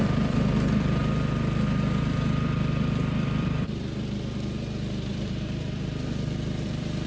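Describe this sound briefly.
Billy Goat hydraulic-drive walk-behind brush hog running steadily at full throttle while cutting weeds and brush, with a thin whine over the engine.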